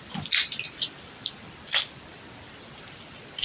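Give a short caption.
Hands kneading and squeezing slime: irregular wet squelches, clicks and small pops.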